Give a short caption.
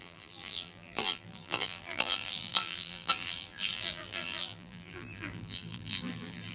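Flat metal spatula stirring and scraping whole spices (cumin seeds, dried red chillies, cinnamon bark) as they dry-roast in an aluminium kadai, with many sharp scrapes and clicks.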